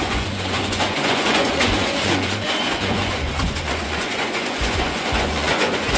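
Rain falling steadily, an even hiss, with an uneven low rumble underneath.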